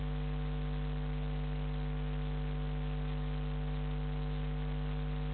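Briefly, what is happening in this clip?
Steady electrical mains hum: a low buzz with a ladder of fixed tones above it, over a constant hiss. It does not change as the narrowboat passes.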